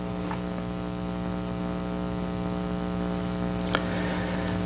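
Steady electrical mains hum with a stack of even overtones, at a constant level; a faint click about four seconds in.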